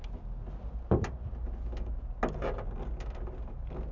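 Short plastic clicks and scrapes of a wiring-harness retaining clip being pressed with a flathead screwdriver and pulled out of the sheet-metal trunk lid of a 2001–2005 Honda Civic. The loudest pair of clicks comes about a second in, with more scattered clicks later. A low steady hum runs underneath.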